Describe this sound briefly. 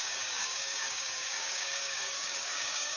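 Circular saw with a carbide-tipped blade cutting through sheet aluminum diamond plate, running steadily under load without a break. The sound is loud and harsh, with most of it high-pitched.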